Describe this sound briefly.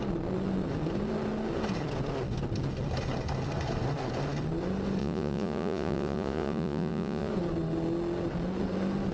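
Rally car engine heard from inside the cockpit, revving hard with its pitch climbing and dropping as the driver shifts up and down through the gears between corners.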